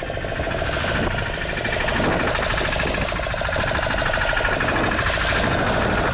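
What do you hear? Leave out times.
A fishing boat's engine running steadily under way, with wind and rushing water against the hull.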